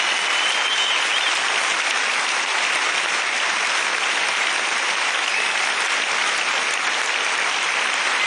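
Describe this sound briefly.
A large audience applauding steadily and without a break, with a few voices calling out here and there.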